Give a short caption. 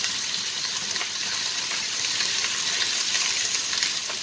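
Sliced onions sizzling as they saute in a hot frying pan, stirred with a spatula.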